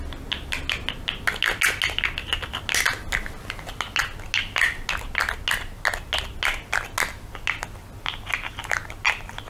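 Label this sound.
makeup brush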